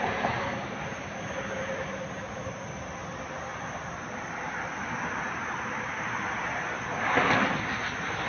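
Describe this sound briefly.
Steady outdoor rumble of wind and distant traffic.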